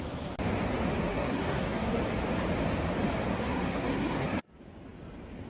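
Steady rush of a mountain valley stream, an even noise with no pitch. It dips for an instant just after the start, runs louder for about four seconds, then cuts abruptly to a quieter rush.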